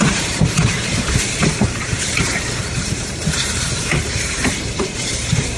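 Yogurt-marinated chicken sizzling in hot ghee in a nonstick frying pan. A spatula stirs and turns the pieces, giving irregular scrapes and clicks against the pan; the sharpest comes about four seconds in.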